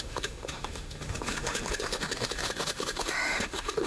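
Small lidded clay pots (matkas) of raw chicken and masala being shaken by hand to mix the contents: a fast, uneven run of clicks and knocks from the lid and the pot.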